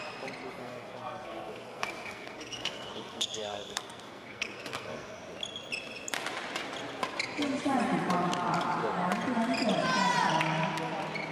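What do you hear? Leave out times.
Badminton doubles play in a large hall: sharp racket strikes on the shuttlecock and short squeaks of shoes on the court floor, with voices around the hall.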